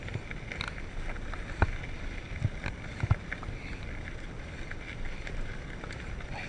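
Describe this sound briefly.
Salsa Bucksaw fat-tire full-suspension mountain bike rolling along a dirt trail: tyre noise on the ground with frequent small knocks and rattles from bumps. A steady high-pitched buzz runs underneath.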